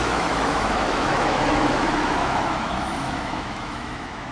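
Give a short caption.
Road traffic noise from cars passing on a suburban street, the tyre and engine noise swelling and fading away several times.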